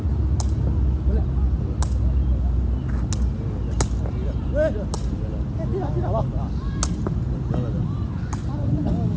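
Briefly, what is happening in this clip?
A cane ball being kicked back and forth over a net.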